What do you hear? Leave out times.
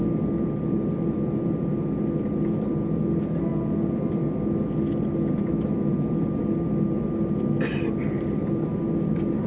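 Steady cabin drone inside an Airbus A320 on the ground, its jet engines idling, with a low hum and a thin, steady high whine.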